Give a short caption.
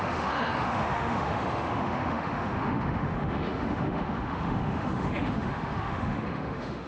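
Steady road traffic.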